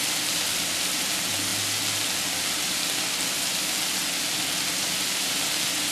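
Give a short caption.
Sliced onions sizzling in hot oil in a pot as they sauté.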